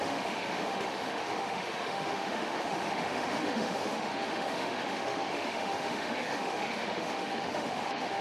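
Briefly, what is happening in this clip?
Coaches of the Sealdah Duronto Express passing at speed: a loud, steady rush of wheels on rails.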